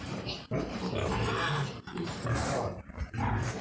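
Young sows grunting close by, about four short, rough grunts spread over a few seconds.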